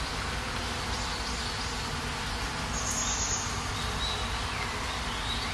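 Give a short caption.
Birds calling.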